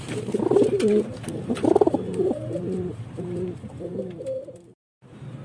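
Domestic pigeons cooing, a run of repeated low coos, until the sound cuts off suddenly near the end.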